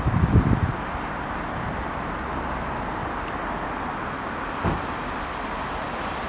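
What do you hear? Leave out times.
Class 142 Pacer diesel multiple unit pulling away from a station platform, its underfloor diesel engine running. After a cut, another Pacer approaches from a distance under a steady low hum.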